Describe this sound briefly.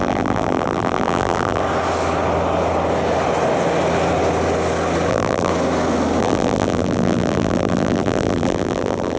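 Heavy diesel truck-and-trailer unit's engine running steadily as it passes on the highway and pulls away.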